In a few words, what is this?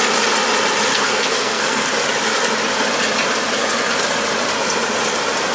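tractor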